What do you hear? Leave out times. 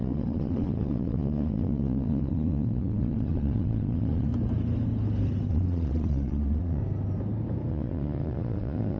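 Motorcycle engine running at a steady riding speed, with a low rumble of wind and road noise.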